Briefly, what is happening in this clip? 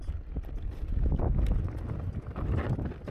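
Mondraker Crafty electric mountain bike ridden over rocky trail: tyres crunching and knocking over stones, with the bike clattering and rattling over the bumps.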